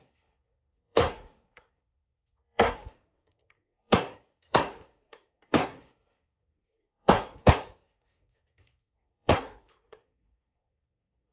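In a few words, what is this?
handgun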